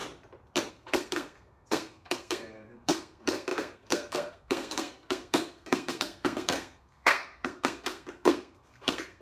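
Two dancers' tap shoes striking the floor together in quick rhythmic clusters of sharp taps, with short gaps between phrases.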